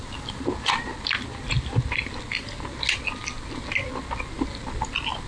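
Close-up eating sounds of a man eating chicken curry and rice by hand: chewing with scattered wet mouth clicks and smacks, two of them louder, about a second in and about three seconds in.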